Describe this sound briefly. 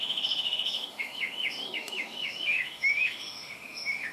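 Small songbirds chirping and trilling in quick runs almost without pause.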